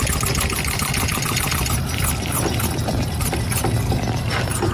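Old, dirty brake fluid spurting and trickling from an open brake caliper bleeder into a catch container. A quick, even run of small spurts slows to scattered drips about two seconds in.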